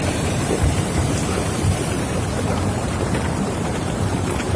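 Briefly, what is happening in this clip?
Heavy rain falling on an umbrella overhead, mixed with rushing floodwater: a steady, even noise with a few faint drop ticks.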